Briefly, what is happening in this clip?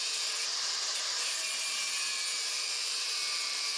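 Angle grinder with a cut-off disc running continuously as it cuts into the forge-softened high-carbon steel of an old metalworking file held in a vise. It makes a steady, high-pitched grinding whine.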